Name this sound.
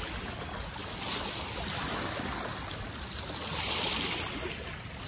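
lake waves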